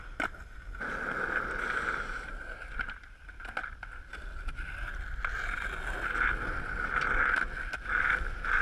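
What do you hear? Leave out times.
Skateboard wheels rolling over concrete and asphalt, a steady whirring hum, broken again and again by sharp clacks of the board popping and landing.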